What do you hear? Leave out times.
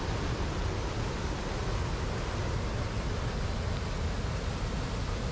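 River water pouring over a low dam into whitewater, a steady rushing noise with no break.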